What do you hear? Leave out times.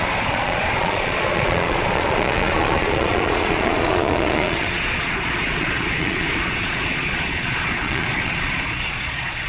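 Rocket engine of the Scorpius vertical-takeoff, vertical-landing vehicle running steadily as a loud rushing noise while the vehicle hovers down to the pad.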